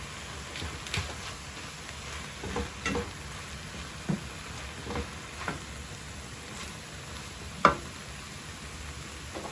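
Minced meat, peppers and mushrooms sizzling in a frying pan as a wooden spatula stirs them, scraping and knocking against the pan at irregular moments, with one sharper knock about seven and a half seconds in.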